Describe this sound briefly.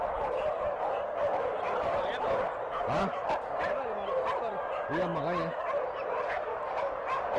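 A large pack of dogs barking together, a dense, continuous din of many overlapping voices with no pauses.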